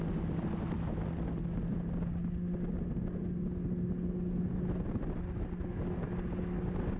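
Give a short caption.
Jet ski engine running at a steady high throttle.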